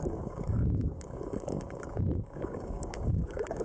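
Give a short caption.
Muffled underwater sound picked up by a camera in a waterproof housing near the surface.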